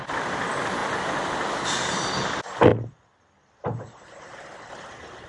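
A loud, even hiss lasting about two seconds that cuts off suddenly, followed by two heavy thumps about a second apart, the first of them the loudest sound; then a quieter steady outdoor background.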